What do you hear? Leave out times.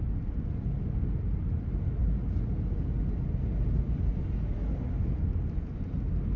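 Steady low rumble of a car being driven, road and engine noise heard from inside the cabin.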